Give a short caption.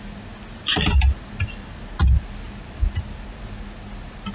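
Computer keyboard keys pressed one at a time at a slow, irregular pace as a vehicle identification number is typed in.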